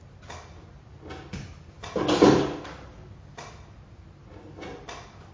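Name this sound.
props knocking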